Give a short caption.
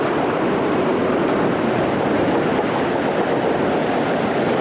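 Heavy storm surf breaking against a stone seawall and slipway: a loud, unbroken wash of noise with no separate crashes standing out.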